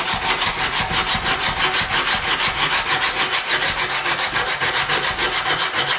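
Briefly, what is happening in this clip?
Hand sanding a wooden panel-saw handle with a folded sheet of sandpaper: quick, even back-and-forth scratchy strokes cutting through the old finish toward clean wood.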